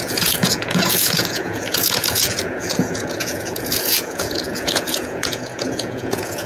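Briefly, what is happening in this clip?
A plastic blister pack around a Molotow masking liquid marker being pried and torn open by hand: scattered sharp crackles, scrapes and clicks of stiff plastic and card, over a faint steady hiss.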